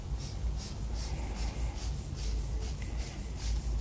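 Hand inflation bulb of a blood pressure cuff being squeezed over and over, giving faint, soft hissing puffs of air at about two to three a second as the cuff is pumped up.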